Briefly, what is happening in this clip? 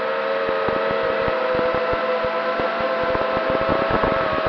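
Quadcopter drone's electric motors and propellers whining steadily, heard close from the drone's own onboard camera, with frequent sharp clicks.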